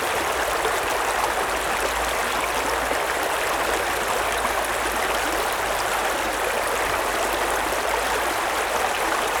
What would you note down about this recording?
This is recorded on the bank of the small Merri Creek, running through Northcote. Clear sunny spring day, there is a moment where the train squeeks around the bend, travelling slowly between stops. Recorded using Zoom H4n, standard stereo mics.